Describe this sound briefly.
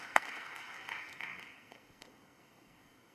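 Audience applauding, with a few single claps close to the microphone standing out.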